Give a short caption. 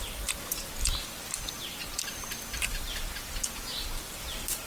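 Crunching and chewing on crispy fried fish, close up: many sharp, crisp clicks as the bites break the fried skin, over a low rumble.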